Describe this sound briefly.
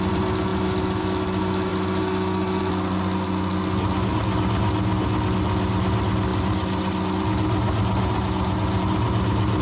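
Metal lathe running steadily at about 510 rpm, spinning a small 80 mm four-jaw chuck held piggyback in the main chuck: a steady motor and drive hum with a high whine.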